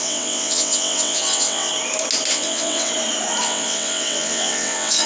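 Small sharp plastic clicks from a hand-held modak mould being handled and filled: a few together about one and a half seconds in and one louder click near the end. Under them runs a faint, steady, high-pitched background tone.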